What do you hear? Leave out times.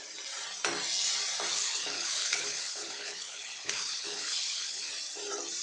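Chopped onion, tomato and dried red chillies sizzling in hot oil in a kadhai as the masala base is sautéed, stirred with a spoon that scrapes and taps against the pan.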